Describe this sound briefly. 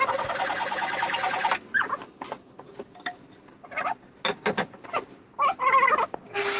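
Festool Domino joiner with dust extraction plunge-cutting mortises in spotted gum hardwood.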